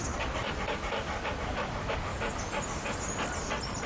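A dog panting in quick, even breaths, about three or four a second.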